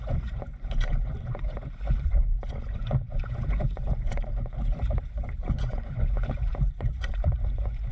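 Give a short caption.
Water splashing and rushing along the nose of a stand-up paddleboard as it glides, picked up close to the water surface, with a heavy low rumble.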